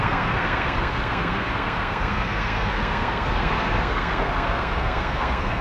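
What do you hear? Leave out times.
Steady outdoor urban background noise: an even hiss with a low rumble underneath, unchanging throughout, with no distinct events.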